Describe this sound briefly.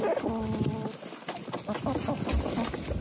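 Domestic hens clucking as a flock.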